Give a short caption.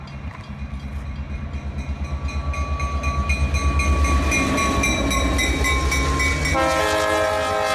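Diesel locomotive approaching, its engine and wheels making a fast pulsing rumble that grows steadily louder.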